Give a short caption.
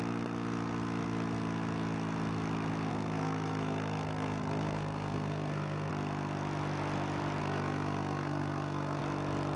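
2021 Husqvarna 701 Supermoto's single-cylinder engine through a Wings aftermarket exhaust, heard on board at a steady cruise over a rush of wind and road noise.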